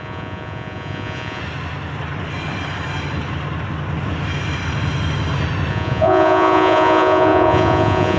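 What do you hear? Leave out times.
Diesel locomotive engine running and growing steadily louder as it approaches, its air horn sounding two long blasts, a short one and a long one: the standard grade-crossing signal.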